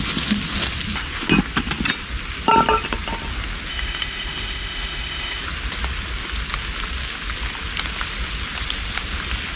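Steady hiss of rain with two sharp clinks about a second and a half and two and a half seconds in, the second ringing briefly.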